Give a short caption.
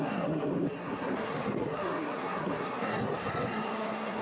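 Renfe Serie 447 electric commuter train setting off from the platform: a steady electrical hum and rumble.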